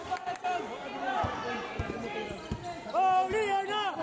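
A basketball being dribbled on a concrete court, about four bounces some two-thirds of a second apart, over the voices of shouting players and spectators; a loud shout near the end is the loudest sound.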